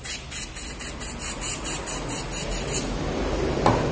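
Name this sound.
spray can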